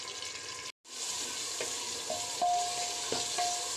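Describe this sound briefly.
Sliced onions sizzling in hot oil in a pressure cooker: a steady frying hiss.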